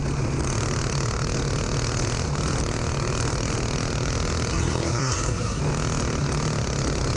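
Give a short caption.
Rattler go-kart's single-cylinder Honda 5.5 hp engine running at speed, heard from on board over a bumpy dirt trail. It runs loud and steady, easing off briefly a few times.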